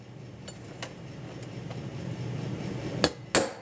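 Hammer held against a dented stainless steel trim strip and struck with a second hammer to tap the dent out: two sharp metallic taps about three seconds in, the second louder with a short ring, after a couple of faint ticks.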